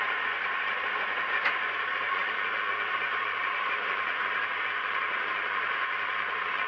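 Kenwood stand mixer running steadily, its motor whirring as it kneads stiff bread dough in a steel bowl, with one brief click about one and a half seconds in.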